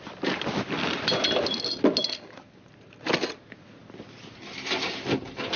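Clattering and rustling of objects being handled, in several separate bursts, with short metallic clinks that ring briefly about a half to one and a half seconds in.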